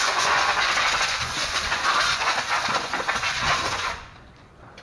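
Compressed-air blow gun blasting air to blow dust out of the plastic air-filter cassette. It is a loud hissing rush that starts abruptly and cuts off after about four seconds.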